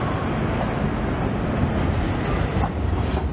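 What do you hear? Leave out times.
Articulated low-floor city tram running past close by on street track: a steady rumble of steel wheels on embedded rails, with a few short high wheel squeals.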